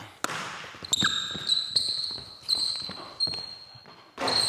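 Basketball bouncing on a hardwood court, a dribble roughly every second, with high-pitched sneaker squeaks between the bounces. A louder noisy burst comes near the end.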